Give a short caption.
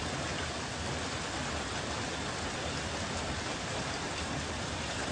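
Heavy downpour, about an inch an hour, falling onto a sheet of shallow floodwater and wet leaves: a steady, dense hiss of rain with a fine patter of individual drops.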